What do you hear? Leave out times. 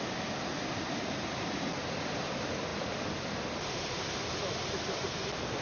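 Loud, steady rushing roar of whitewater rapids and a waterfall, its hiss brightening and dulling slightly a few times.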